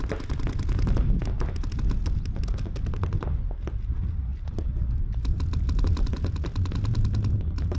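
Paintball markers firing rapid, overlapping strings of shots during a match, with a steady low rumble underneath.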